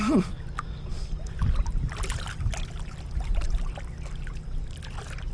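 Shallow seawater sloshing and splashing around the legs of people wading and scrubbing the sandy bottom with their feet, over a steady low rumble; a brief vocal sound near the start.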